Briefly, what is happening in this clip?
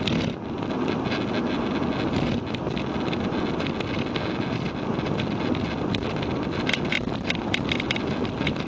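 A Mk6 Volkswagen GTI's turbocharged 2.0-litre four-cylinder engine running as the car drives on track, heard from inside the cabin along with steady road and wind noise. Scattered sharp clicks and knocks run throughout.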